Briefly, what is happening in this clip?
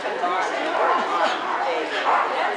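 A dog barking over the chatter of many people talking in an indoor arena.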